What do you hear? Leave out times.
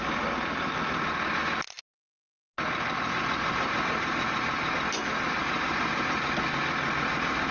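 Truck engine running steadily while it drives a truck-mounted crane pulling a wrecked car out of a ditch.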